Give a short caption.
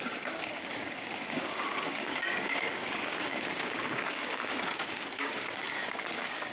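A pack of mountain bikes riding past over a stony dirt trail: tyres crunching on gravel and loose stones, with many sharp clicks, knocks and rattles from the bikes.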